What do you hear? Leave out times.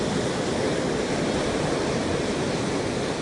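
Ocean surf washing in over rocks and sand: a steady rush of breaking and receding water.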